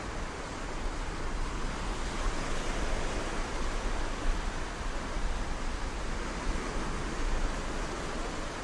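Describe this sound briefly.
Small sea waves breaking and washing up the sand, a steady rushing hiss with a low rumble underneath.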